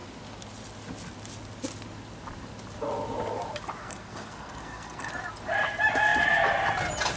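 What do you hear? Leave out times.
Two animal calls with held pitch.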